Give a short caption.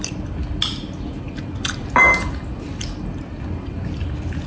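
Monkeys chewing and biting food: many small, irregular clicks and crunches.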